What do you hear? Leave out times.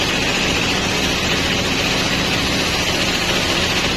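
Portable rice threshing machine running steadily, its drum powered by a small single-cylinder diesel engine, while rice sheaves are fed into it and threshed.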